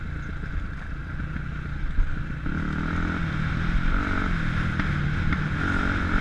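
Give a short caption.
KTM enduro motorcycle engine running under way.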